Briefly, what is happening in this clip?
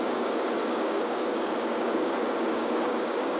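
Wood-Mizer LT10 portable bandsaw mill running steadily, its engine droning with the band blade cutting through a log as the sawhead advances.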